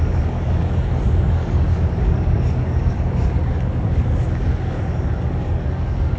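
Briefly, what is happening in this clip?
Steady low rumble of outdoor background noise with a faint hum underneath, unchanging throughout.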